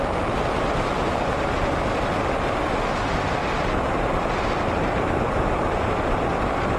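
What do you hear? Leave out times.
Onboard sound of an Easy Star 2 RC model plane in flight: a steady rush of airflow over the camera, with the hum of its electric motor and pusher propeller.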